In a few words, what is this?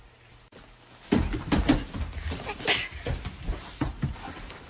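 dogs playing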